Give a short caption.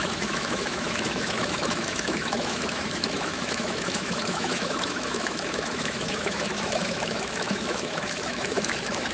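Steady sound of running water, a stream trickling without pause.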